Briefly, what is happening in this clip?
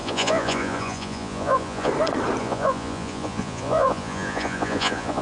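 Geese honking repeatedly, short rising-and-falling calls in small groups, with scattered sharp clicks.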